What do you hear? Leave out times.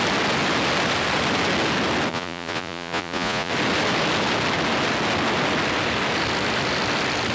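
Loud, steady rush of wind buffeting the microphone and road noise from riding at speed, with a faint engine hum underneath.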